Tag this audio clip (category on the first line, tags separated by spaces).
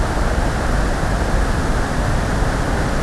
Soundscapes > Nature
modified-soundscape alice-holt-forest raspberry-pi Dendrophone phenological-recording weather-data field-recording sound-installation data-to-sound soundscape nature natural-soundscape artistic-intervention